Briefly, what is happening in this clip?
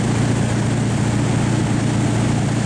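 Tow boat's engine running steadily at towing speed, a constant hum, over a hiss of wind and rushing water.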